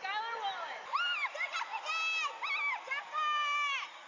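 Young woman's voice squealing: a short spoken phrase, then a series of very high-pitched shrieks from about a second in, ending in one long held squeal that cuts off at the end.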